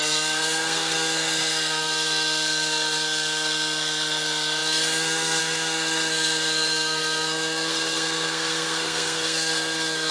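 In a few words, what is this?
cut-off saw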